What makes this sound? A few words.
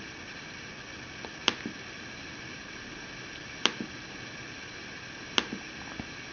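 laptop touchpad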